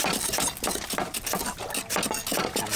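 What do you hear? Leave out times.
Cleavers chopping green onions on thick round wooden chopping blocks, more than one at once: a fast, uneven run of knocks.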